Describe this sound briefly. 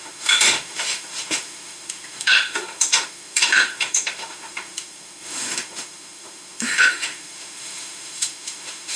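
Scattered metallic clinks and taps, a dozen or so at uneven intervals, of an adjustable wrench against the steel bolts and column base of a floor drill press as its mounting bolts are snugged down.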